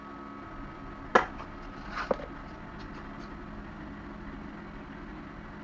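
Two sharp taps about a second apart, the first the louder, from hands working in a wooden sand-casting flask as the pattern is set in, over a faint steady hum.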